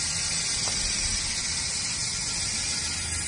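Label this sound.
hiss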